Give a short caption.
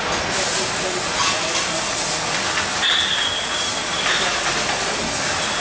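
Automatic chocolate-cream filling machine running.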